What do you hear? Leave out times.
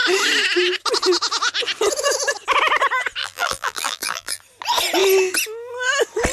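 Laughter and giggling in repeated short bursts.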